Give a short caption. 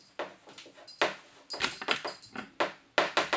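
A kitten playing with a plastic circular ball-track cat toy: irregular clicks and knocks of paws against hard plastic, coming in clusters.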